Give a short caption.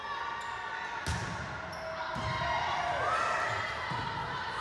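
Indoor volleyball court sounds: sneakers squeaking on the gym floor and balls thudding.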